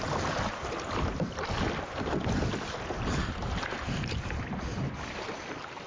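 Wind buffeting the microphone over water sloshing and splashing around a kayak in the surf: an irregular wash of noise with no steady rhythm.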